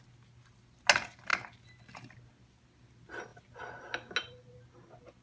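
Shallots and garlic dropped into an electric food chopper's bowl, knocking and clinking against it: a sharp knock about a second in, a second knock just after, then a run of lighter clinks with a short ringing tone a little past the middle.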